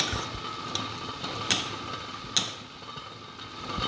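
Metal spoon knocking and scraping against a metal kadhai while chopped tomatoes cooking in oil are stirred. There are three sharp knocks over a steady sizzle.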